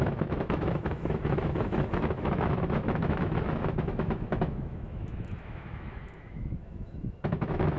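Fireworks going off: a dense run of rapid crackling from many small bursts, which thins into a fading hiss about four and a half seconds in. A loud bang breaks in near the end.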